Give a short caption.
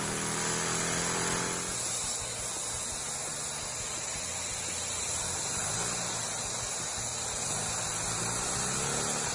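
Compact inline two-cylinder LEGO vacuum engine running fast, its pitch slowly falling and rising a few times as its speed changes.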